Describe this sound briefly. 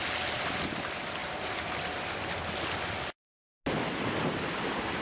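Wind buffeting the microphone over water rushing past a moving boat: a steady, loud rush of noise.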